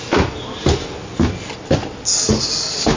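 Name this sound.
footsteps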